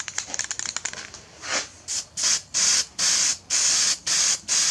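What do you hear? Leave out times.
Aerosol spray-paint can spraying.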